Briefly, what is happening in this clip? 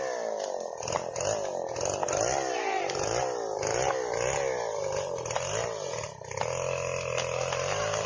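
Stihl 070 two-stroke chainsaw cutting into a mahogany trunk at full throttle, its pitch dipping and rising over and over as the chain bites.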